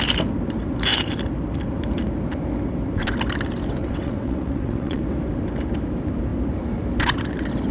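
Beyblade metal-and-plastic spinning top and launcher being handled. Two short sharp clicks in the first second or so are followed by a brief scrape about three seconds in as the top is launched, and another click near the end. The top spinning on the cloth is barely heard under a low steady hum.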